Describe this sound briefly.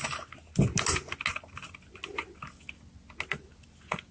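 Small clicks, taps and rattles of bolts and a screwdriver being handled as a holster hanger is bolted back together.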